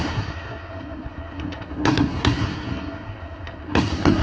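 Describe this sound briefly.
Daytime aerial fireworks shells bursting overhead.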